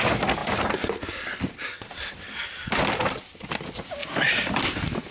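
Rustling and bumping from a handheld camera being jostled and moved about, in several irregular bursts.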